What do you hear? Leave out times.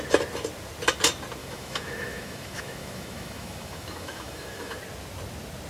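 Light metallic clinks and scrapes as pieces of rusty scrap sheet metal are handled and fitted into a folding steel camp stove.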